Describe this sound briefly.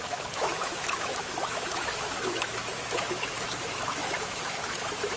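Steady babbling of a flowing stream, water trickling and splashing over stones.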